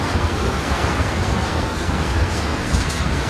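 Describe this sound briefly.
Freight train of tank cars rolling past: a steady rumble of steel wheels on the rails, with occasional sharp clicks and clacks as the wheel trucks pass.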